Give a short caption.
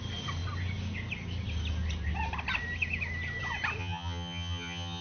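Young turkeys calling while they feed, with short, scattered peeps and whistled notes that rise or fall quickly in pitch, mixed with a few sharp taps, over a low steady hum.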